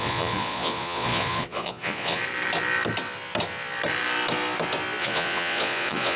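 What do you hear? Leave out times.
A hand-held electric power saw cutting into the wooden hull timber of a small boat, running loud and steady with its note shifting as it bites.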